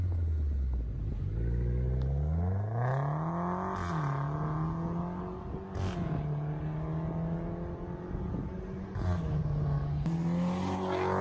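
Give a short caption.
A 2019 Mercedes C300's turbocharged 2.0-litre four-cylinder engine, heard through a de-catted Armytrix valvetronic exhaust with the valves open.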